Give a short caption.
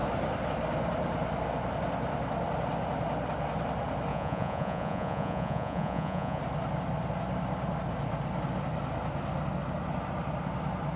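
TU4 narrow-gauge diesel locomotive's engine running steadily as the locomotive moves slowly along the track.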